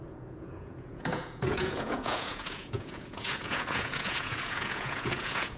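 Paper sandwich wrap rustling and crinkling as a hot dog is rolled up in it by gloved hands. It starts about a second in with a couple of light knocks, and the crinkling runs on until shortly before the end.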